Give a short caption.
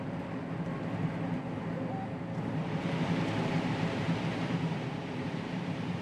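Combine harvester running while harvesting corn, heard from inside the cab.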